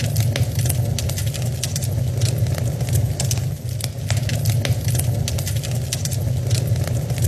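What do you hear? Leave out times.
Wood fire crackling in a fireplace: frequent, irregular sharp pops and snaps over a steady low rumble.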